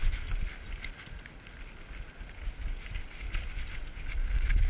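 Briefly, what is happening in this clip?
Diamondback Recoil 29er mountain bike rolling fast down a rocky, gravelly trail: tyres crunching over dirt and stones, with the bike rattling and knocking over bumps and wind rumbling on the camera's microphone.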